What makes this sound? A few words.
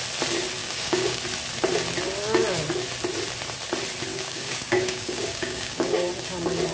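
frying food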